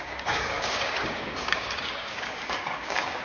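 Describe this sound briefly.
Ice hockey practice on an indoor rink: repeated sharp knocks and thuds of sticks striking pucks and pucks hitting the boards and glass, over the scrape of skate blades on the ice, with players' voices now and then.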